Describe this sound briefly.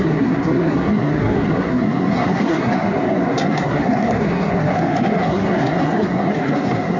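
A steady machine drone with several held tones in it, broken by occasional sharp clicks and knocks.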